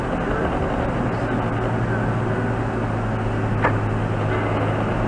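Steady drone of a car driving, with road and engine noise heard from inside the cabin. A short tick comes about three and a half seconds in.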